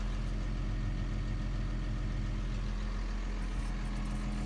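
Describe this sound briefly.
New Holland T7030 tractor's six-cylinder diesel engine idling steadily.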